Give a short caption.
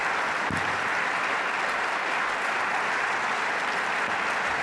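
A large audience applauding steadily.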